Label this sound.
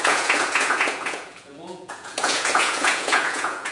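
marker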